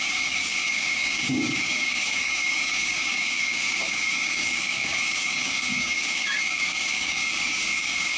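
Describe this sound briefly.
Large vertical bandsaw mill cutting through a timber slab as it is pushed along the table: a steady, loud hiss with a strong high whine from the blade.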